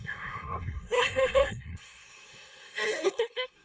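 A woman's wordless high-pitched voice: a held whining note, then a quick run of short yelps, and after a break one more cry that slides down and back up. A low wind rumble on the microphone sits under the first half and cuts off suddenly.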